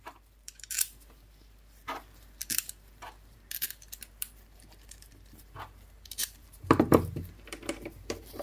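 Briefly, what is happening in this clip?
Scattered light metallic clicks and clunks as Tokico brake caliper halves and their bolts are handled and fitted together.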